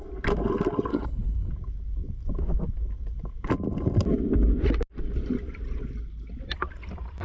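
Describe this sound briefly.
River water splashing and sloshing against a microphone that dips in and out of the water, with a constant low rumble and irregular knocks and scrapes. The sound breaks off suddenly for a moment several times.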